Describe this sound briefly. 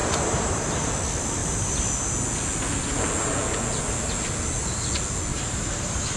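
Steady outdoor city ambience: an even low rumble with a faint high hiss and a few faint scattered ticks.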